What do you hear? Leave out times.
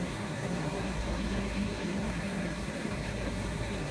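Road traffic, mostly small motorcycles riding past: engine hum that swells and fades several times as bikes come and go, over a steady low drone.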